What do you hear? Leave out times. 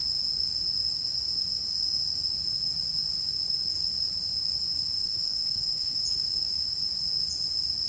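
Steady, high-pitched drone of an insect chorus, unbroken and even in level.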